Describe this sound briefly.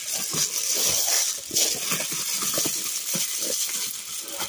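Reflective foil sleeping mat crinkling and rustling as it is unrolled and smoothed by hand over a quilted blanket.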